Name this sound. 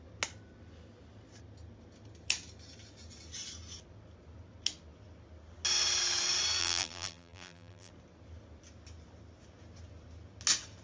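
drill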